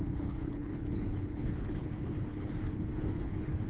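Honda Transalp V-twin motorcycle under way at a steady speed, heard from the rider's position: a steady engine hum over rushing wind and road noise.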